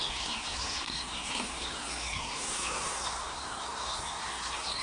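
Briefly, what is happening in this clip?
Several songbirds singing and chirping over a steady outdoor background hiss.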